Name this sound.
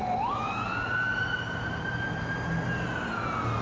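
siren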